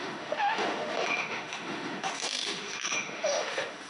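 Scattered metallic clicks and clinks of hand tools, with a ratchet, on the crankshaft pulley bolt of a Toyota 1UZ-FE V8 as the engine is turned over by hand, with a brief faint metal ring now and then.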